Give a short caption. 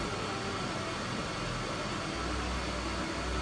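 Numatic Henry cylinder vacuum cleaner running steadily.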